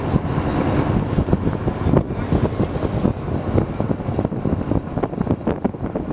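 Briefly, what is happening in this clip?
Fishing boat's engine running with wind buffeting the microphone, over a steady clatter of knocks and rustles as the mesh net and its catch are hauled about on deck.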